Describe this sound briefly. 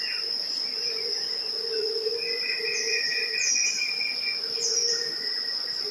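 Forest ambience: a steady high-pitched insect drone runs throughout.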